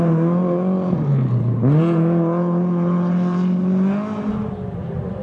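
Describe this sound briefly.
Renault Clio rally car engines revving hard on a circuit, pitch climbing and dropping repeatedly through gear changes and lifts off the throttle.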